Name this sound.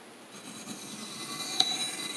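knife sharpening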